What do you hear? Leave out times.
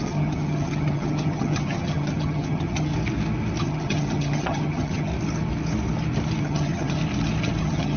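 A wire whisk beating egg yolks, sugar and cornstarch in a stainless steel bowl.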